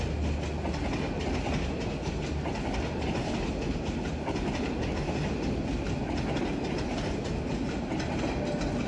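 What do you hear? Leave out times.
Bangladesh Railway diesel locomotive and its train of passenger coaches passing close by.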